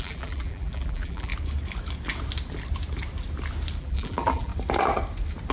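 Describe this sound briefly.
Dog gnawing a raw marrow bone.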